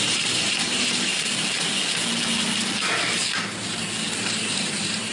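Small plastic wind-up seal toy's clockwork motor running with a buzzing whir and regular clicks, about three a second, as the toy flips and tumbles on a hard surface. A sharp click comes about three and a half seconds in, after which it is quieter.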